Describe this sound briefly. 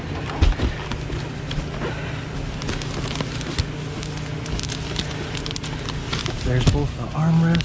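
Bubble wrap, plastic sheeting and cardboard rustling and crinkling as gloved hands dig through a gaming-chair box.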